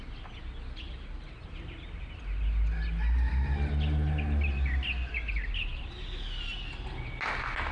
雲林縣水林鄉蕃薯村 - Environmental sounds
small Town, Broadcast Sound, Birds singing, Pumping motor sound, The sound of firecrackers, Binaural recordings, Zoom H4n+ Soundman OKM II
1 February 2014, 07:56